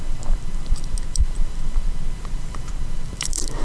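A pause in a voice-over: a low, steady hum with a few faint clicks, and a short faint breath-like sound near the end.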